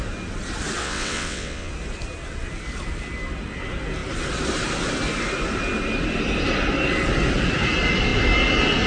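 Jet airliner on low approach over the sea, its engine noise growing steadily louder as it nears. A high whine rises over the low rumble in the second half, with wind and surf underneath.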